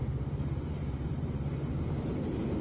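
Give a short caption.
Small sea waves washing onto a sandy beach in a steady surf hiss, with a steady low hum underneath.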